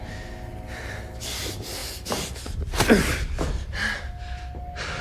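A man's heavy, ragged breathing in repeated gasps, with a short falling groan about three seconds in, over a low steady hum.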